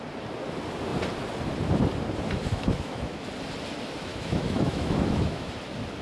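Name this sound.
wind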